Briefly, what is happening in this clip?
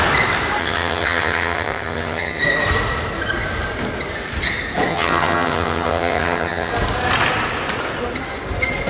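Badminton singles rallies in a large hall: repeated sharp racket strikes on the shuttlecock, with shoes squeaking on the court floor.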